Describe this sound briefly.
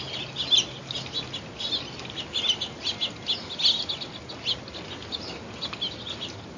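A flock of small songbirds at backyard feeders chirping and chattering.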